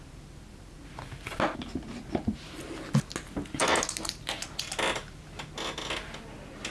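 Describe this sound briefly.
Small clicks, taps and rustles from a makeup brush and a plastic eyeshadow palette being handled.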